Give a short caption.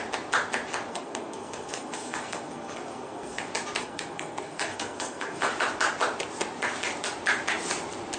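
Hands massaging a man's head: fingers rubbing through the hair.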